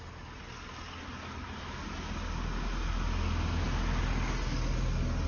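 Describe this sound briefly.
Road traffic passing close by.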